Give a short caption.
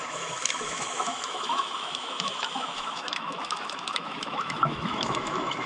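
Underwater sound of scuba divers breathing through their regulators, with exhaled bubbles gushing and hissing and many small clicks throughout.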